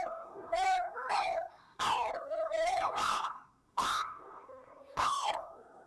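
Small wiry-coated dog howling, a string of about seven loud howls close together, each starting high and sliding down in pitch.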